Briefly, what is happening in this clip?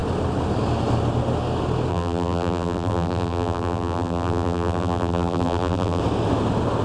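Motorcycle engine idling steadily while stopped, with the sound of cars passing through the intersection ahead rising and fading.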